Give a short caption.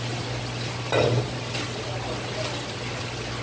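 Kitchen handling sounds: scattered sharp knocks and clatters of steel bowls and utensils.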